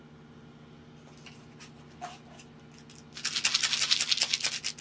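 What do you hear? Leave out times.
Instant cup-noodle lids peeled back and foil seasoning sachets torn open and shaken into the cups.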